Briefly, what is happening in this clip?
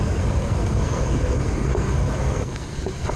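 Fishing kayak under way across open water: a steady low rush and hum of water along the hull.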